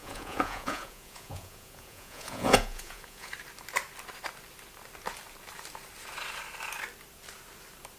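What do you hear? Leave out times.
Cardboard box packaging being handled and pulled apart by gloved hands: scattered rustles, scrapes and light knocks.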